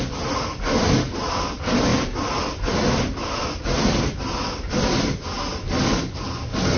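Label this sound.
carpet rake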